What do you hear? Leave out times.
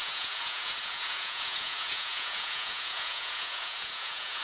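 Heavy hailstorm: hail and rain pouring down in a dense, steady hiss, with scattered sharp ticks of hailstones striking.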